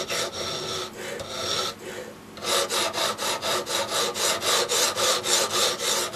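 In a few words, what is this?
knife sharpener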